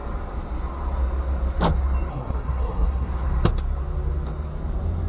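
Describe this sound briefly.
Steady low rumble of idling road traffic heard from a stopped car.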